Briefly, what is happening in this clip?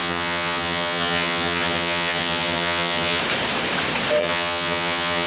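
Steady outdoor hiss, strongest in the upper range.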